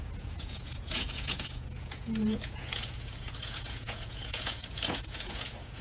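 Pine branches rustling and crackling in short bursts as pine cones are pushed and settled in among the needles.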